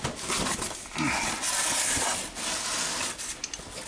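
A box cutter slitting the packing tape on a cardboard box and the flaps being pulled open, with crumpled newspaper packing rustling inside. The loudest, noisiest stretch comes between about one and two and a half seconds in, among scattered clicks and knocks.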